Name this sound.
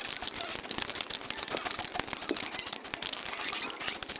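spray can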